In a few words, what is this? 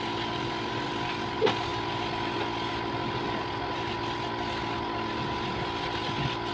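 air compressor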